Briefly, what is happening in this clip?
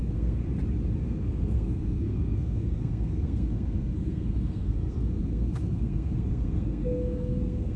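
Steady cabin noise inside an Airbus A321neo airliner descending to land: an even, low rush of airflow and engine noise with no change in level.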